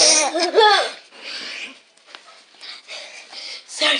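A child laughing: a loud burst of laughter lasting about a second, then fainter, shorter bursts.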